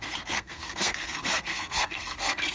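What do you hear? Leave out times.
Handsaw cutting through a dead, fire-killed branch with rapid, steady back-and-forth strokes.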